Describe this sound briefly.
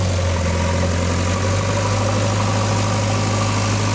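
Diesel engines of a JCB backhoe loader and an Eicher tractor running steadily, the engine note rising and falling as the machines work to free the tractor's trailer from the mud.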